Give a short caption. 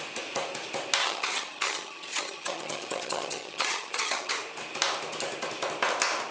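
Two metal spatulas chopping a Beng Beng chocolate wafer bar on the steel cold plate of a rolled ice cream pan: rapid, irregular metal-on-metal tapping and scraping that never stops.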